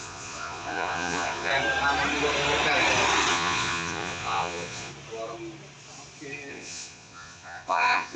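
Indistinct voices talking. A motor vehicle passes by on the road, its noise swelling and then fading between about one and five seconds in.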